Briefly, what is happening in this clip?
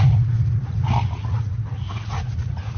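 Dogs play-fighting.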